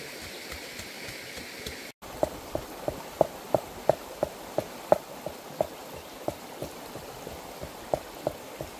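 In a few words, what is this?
knocking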